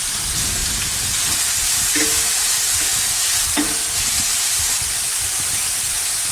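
Chopped red onions frying in oil in a stainless steel pan, giving a steady sizzle. Two brief knocks come about two and four seconds in.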